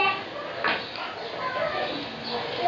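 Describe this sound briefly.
Children's voices talking and calling out, with other people's voices around them.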